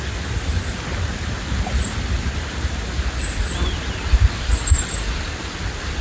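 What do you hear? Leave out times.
Light wind rumbling on the microphone.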